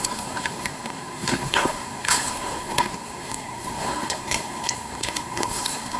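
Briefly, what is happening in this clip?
Wrenches and other hand tools clicking and clinking on a diesel engine's metal fuel injector lines and fittings as they are loosened for removal.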